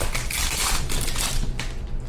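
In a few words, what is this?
card pack wrapper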